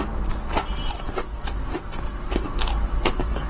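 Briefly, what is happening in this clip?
Crisp seaweed crackers being bitten and chewed close up.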